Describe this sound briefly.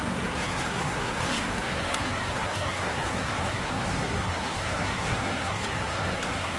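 Rain falling steadily, with a few sharper drop taps scattered through it.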